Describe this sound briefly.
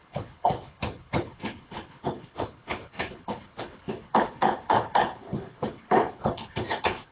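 A pestle pounding in a wooden mortar.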